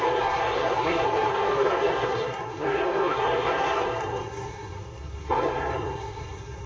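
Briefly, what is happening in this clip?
Locomotive horn sounding the grade-crossing pattern, long, long, short, long.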